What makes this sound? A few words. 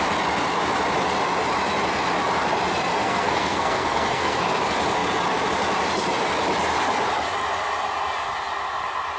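train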